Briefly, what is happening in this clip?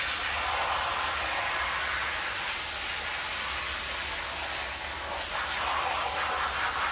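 Pressure-washer jet spraying water across a foam-covered rug, a steady hiss that swells and eases as the spray sweeps back and forth, with a low steady hum underneath.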